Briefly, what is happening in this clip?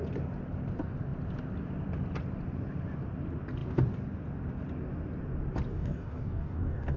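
A fishing boat's steady low hum, with scattered light clicks and taps.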